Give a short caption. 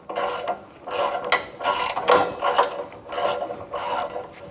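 Socket ratchet clicking in short, irregular runs of strokes as it backs off an exhaust flange nut.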